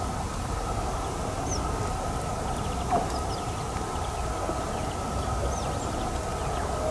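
Freshly frozen sea ice singing: a steady humming tone with a few short, high, falling chirps and a lower sliding tone about three seconds in.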